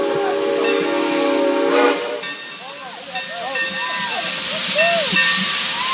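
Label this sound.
steam locomotive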